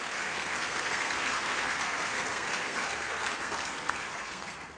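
Large seated audience applauding, swelling over the first second and dying away near the end.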